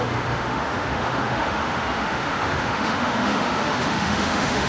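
A car, an Audi SUV, drives slowly up a narrow town street and past. Its tyre and engine noise grows louder as it nears, about two and a half to three and a half seconds in.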